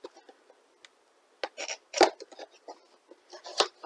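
Small cardboard box being opened by hand: its tucked flap pulled loose and the packaging handled, giving scattered short rustles and scrapes. These are loudest about two seconds in and again near the end.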